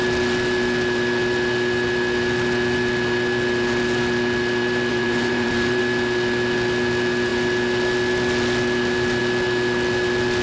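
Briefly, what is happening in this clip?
Skywalker X-8 flying wing's pusher motor and propeller running at steady throttle in flight, recorded by the onboard camera: a steady hum with a high whine that holds its pitch, over wind rush.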